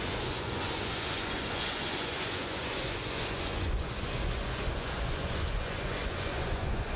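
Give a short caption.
Airbus A400M military transport flying low past, its four TP400-D6 turboprop engines with eight-bladed propellers droning loudly under a heavy rumble.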